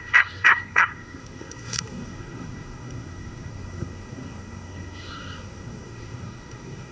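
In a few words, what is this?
turkey call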